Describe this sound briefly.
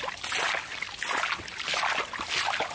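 Hands splashing and sloshing shallow lake water in quick, irregular strokes, washing the mud off a freshly dug bamboo root clump.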